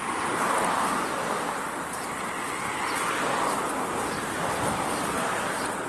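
Road traffic passing on the adjacent road: a steady rush of tyre and engine noise that swells as cars go by, twice.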